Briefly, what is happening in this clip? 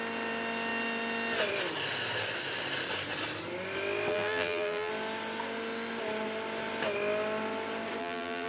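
Preethi Zodiac mixer grinder running with its juicer jar, juicing beetroot and pomegranate. The motor whines steadily and dips in pitch and climbs back several times.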